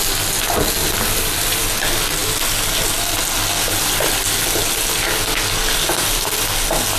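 Chopped onions and tomatoes sizzling in butter in a nonstick pan, stirred with a wooden spatula that scrapes and taps against the pan many times.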